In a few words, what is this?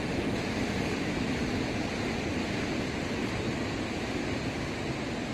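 surf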